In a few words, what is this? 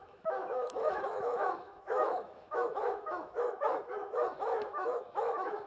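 dog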